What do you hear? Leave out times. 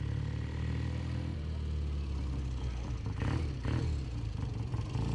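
Vintage motorcycle engine running close by as it is ridden, its fast pulse rising and easing with the throttle.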